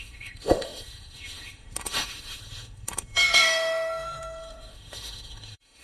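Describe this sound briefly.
Spinach leaves being snapped off and rustled by hand: faint, scattered crisp snaps and rustling.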